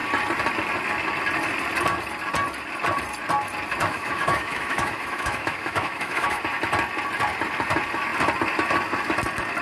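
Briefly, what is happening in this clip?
Homemade guillotine-type branch shredder running: its knives shear together like a pruning shear, chopping leaves and green stems in a steady, rapid mechanical clatter. Under the clatter is the steady whine of its chain and reduction-gear drive.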